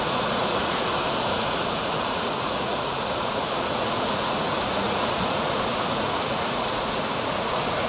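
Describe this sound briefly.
Waterfall pouring over boulders into a rock pool: a steady, loud rush of falling water.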